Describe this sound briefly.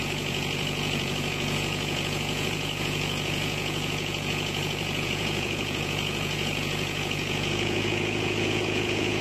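Tractor-driven mobile sawmill running, the tractor engine holding a steady speed while it drives the saw blade through a thick log.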